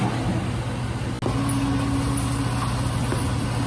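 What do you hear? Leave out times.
Steady low background hum with scattered clicks and knocks of a metal spatula and utensils at a flat-top griddle.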